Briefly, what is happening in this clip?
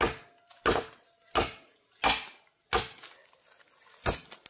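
Bamboo being chopped with a blade.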